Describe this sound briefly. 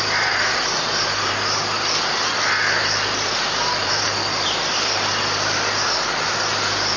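Jungle ambience.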